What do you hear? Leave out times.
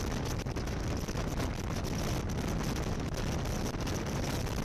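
Moving train running steadily, a low rumble under a constant rush of wind buffeting the microphone.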